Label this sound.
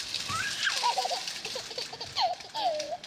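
baby laughter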